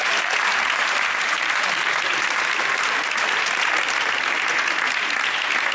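Theatre audience applauding: dense, steady clapping from many hands that cuts off abruptly near the end.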